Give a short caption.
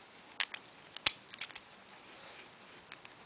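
Small plastic and metal Beyblade parts clicking and tapping as they are handled and fitted together by hand.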